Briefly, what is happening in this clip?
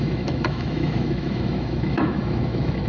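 Plastic refrigerator door bin and crisper drawer being handled: a few single sharp clicks.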